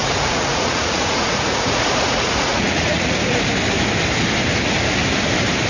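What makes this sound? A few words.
stream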